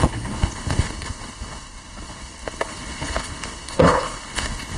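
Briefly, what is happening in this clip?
A rubber party balloon being handled in the hands.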